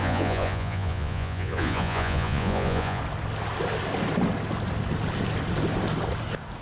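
Water sloshing and lapping against a plastic fishing kayak's hull as it glides through shallows and noses onto a sandy bank, over a steady wind rumble on the microphone. There is a sharper, louder knock about four and a half seconds in.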